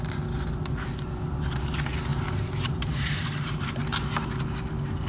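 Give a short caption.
Pages of a CD album's photo book being handled and turned, with several short papery rustles and scrapes.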